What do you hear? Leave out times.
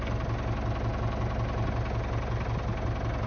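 Mitsubishi Canter truck engine idling steadily with an even, knocking clatter, heard from beneath the truck.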